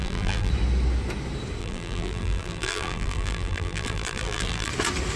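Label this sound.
potato cutter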